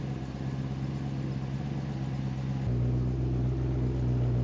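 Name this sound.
car engine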